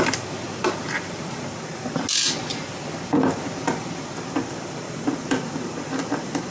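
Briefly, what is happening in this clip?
Small screws being undone from a laptop's bottom panel with a precision screwdriver and set down, giving scattered light metallic clicks and ticks.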